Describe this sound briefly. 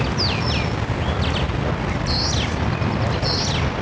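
Small birds calling.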